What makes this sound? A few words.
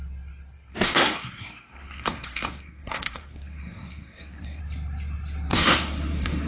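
rifle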